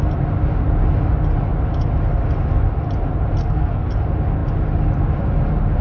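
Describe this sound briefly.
Cabin noise of a Chevy Colorado pickup cruising at highway speed while towing a car: steady low engine and road rumble.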